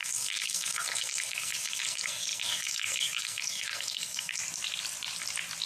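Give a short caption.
Battered chicken fingers deep-frying in hot oil in a large iron kadai.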